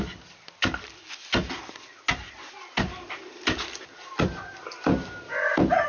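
Steady heavy thuds, about three every two seconds, with a rooster crowing once a little over halfway through.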